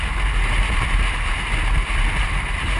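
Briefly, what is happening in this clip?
Steady wind rush and road noise from a car driving at highway speed, picked up by a camera mounted on the car, with a low rumble and an even hiss throughout.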